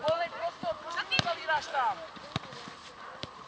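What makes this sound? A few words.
football players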